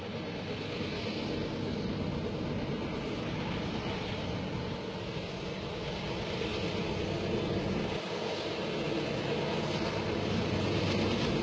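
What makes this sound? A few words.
train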